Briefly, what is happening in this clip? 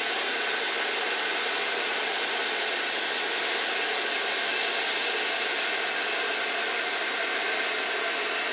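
Rusk Speed Freak hair dryer with its concentrator nozzle blowing steadily during a blowout, its rushing air getting quieter and louder in turns a few times as it moves along the hair.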